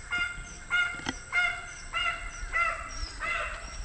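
Donkey braying: a long run of repeated pitched wheezing calls, about two to three a second, that grow longer and bend up and down in pitch, with a lower note joining near the end. It is an eerie-sounding bray, likened to the beginning of a horror movie.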